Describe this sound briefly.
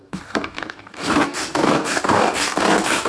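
Hand-operated mini food chopper worked in quick strokes, its spinning blades churning and crunching through partly frozen homemade ice-cream mixture in the plastic bowl.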